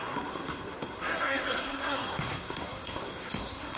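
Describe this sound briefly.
Players shouting to each other during a seven-a-side football game, with scattered sharp thuds of the ball being kicked.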